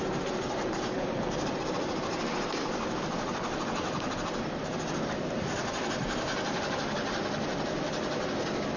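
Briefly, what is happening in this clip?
Pencil scratching on drawing paper in continuous drawing and shading strokes.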